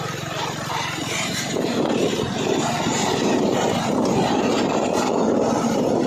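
Loaded light cargo truck's diesel engine pulling away slowly close by. The engine note runs steadily at first, then grows louder and rougher from about a second in as the truck moves off under load.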